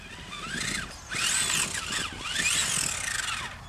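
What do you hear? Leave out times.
Traxxas Summit RC truck's brushed 775 electric motor and gear drivetrain whining in bursts, the pitch rising and falling as the throttle is worked. Dirt and stones crunch and spray under the tyres as it climbs the rocky slope.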